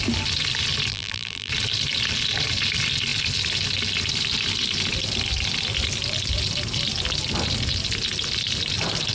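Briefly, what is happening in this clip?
Chopped garlic and star anise sizzling in hot oil in a metal wok.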